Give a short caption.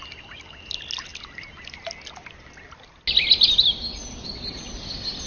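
Birds chirping over a faint trickle of water.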